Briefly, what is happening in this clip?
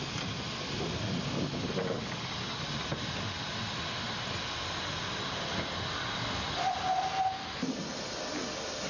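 Narrow gauge steam locomotive hissing steam steadily.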